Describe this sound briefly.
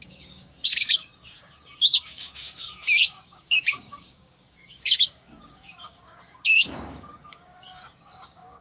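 Rosy-faced lovebirds chirping.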